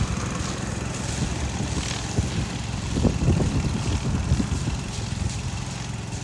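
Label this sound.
truck engine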